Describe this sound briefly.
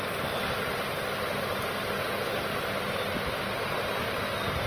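Steady rushing background noise, even throughout.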